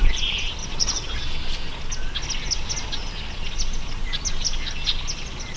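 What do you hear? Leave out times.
Many small birds chirping continuously in short, high chirps over a steady low rumble.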